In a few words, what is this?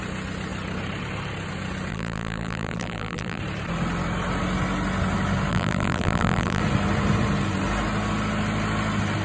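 tractor engine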